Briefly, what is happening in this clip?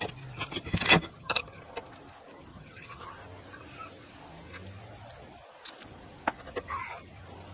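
Workshop sounds in quick succession: scattered scrapes, knocks and clinks of metal parts being handled.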